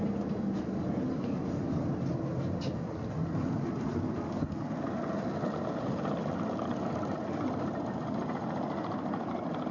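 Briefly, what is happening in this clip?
A Trieste–Opicina tram car running along its steep hillside track, heard from inside the car: a steady rolling rumble and rattle with a constant hum.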